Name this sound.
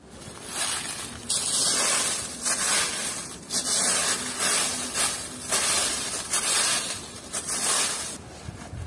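rustling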